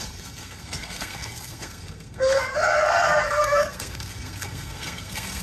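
A rooster crows once, a single call of about a second and a half a little before the middle, over faint rustling of leaves.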